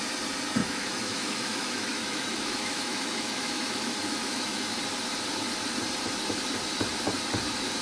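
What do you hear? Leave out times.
Small milling machine running steadily with an even whirring hiss, its spindle turning while the tool is clear of the work.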